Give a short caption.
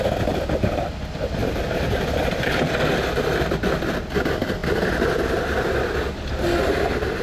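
Steady din of heavy diesel engines: a concrete pump running, with concrete trucks working alongside it.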